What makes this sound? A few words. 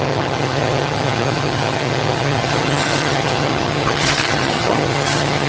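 bubble wrap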